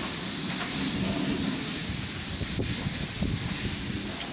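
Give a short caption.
Small narrow-gauge steam locomotive drawing a single coach slowly along the track: a steady rumble of the running wheels with a few sharp clicks over rail joints.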